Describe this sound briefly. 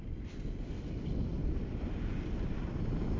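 Wind buffeting an action camera's microphone during a tandem paraglider flight.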